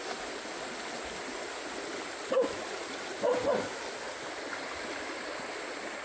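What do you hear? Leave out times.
Steady rush of running water, with a dog giving a few short barks.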